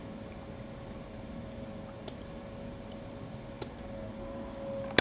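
Weihrauch HW5 T revolver and its .22 cartridges being handled: a few light, scattered metallic clicks, then two sharper clicks close together near the end.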